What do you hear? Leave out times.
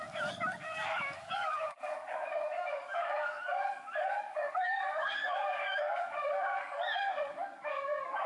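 A pack of beagles in full cry, many voices baying and yelping over one another without a break as the hounds hunt.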